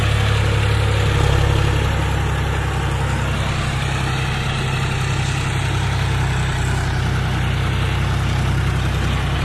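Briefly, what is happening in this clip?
John Deere 5039D tractor's three-cylinder diesel engine running steadily under load while pulling a trailer through mud.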